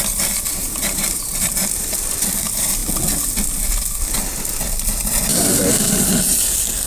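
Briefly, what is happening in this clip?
Ribeye steak sizzling on a hot cast-iron kamado grate as flaming bacon fat drips onto it from a flambadou, louder at times.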